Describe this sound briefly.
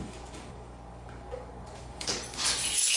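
Hands fixing Velcro strips along a wooden window frame: scattered small clicks and rustles.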